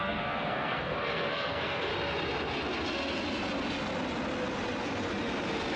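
Boeing 777's GE90 turbofan engines on final approach, flying low overhead with landing gear down: loud steady jet noise with a whine that slowly falls in pitch as the airliner passes.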